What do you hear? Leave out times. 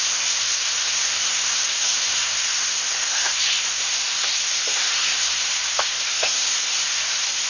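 Insects frying in a thick sauce in a wok, a steady loud sizzle.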